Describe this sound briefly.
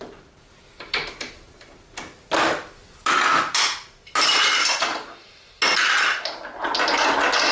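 Irregular clicks and knocks.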